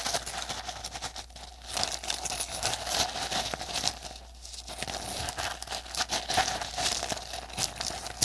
Stirring dry snack mix OR "gravel"
"Old woman stirring S'mores Goldfish snack in a kid's cup with a kiwi spoon."
Can be used to convey rolling or driving over gravel, stirring pebbles, digging rocks, or stirring a snack mix in a plastic cup.